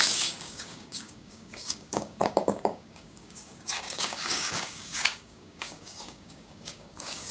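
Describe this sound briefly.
Glossy catalogue pages being handled: a few soft swishing page turns, and between them many light taps and rustles of fingernails and hands on the paper.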